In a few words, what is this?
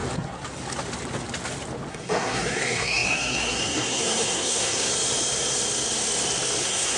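machine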